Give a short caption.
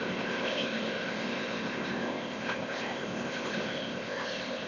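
Union Pacific coal train's open-top coal cars rolling steadily past, steel wheels running over the rails in a continuous loud rumble and rattle.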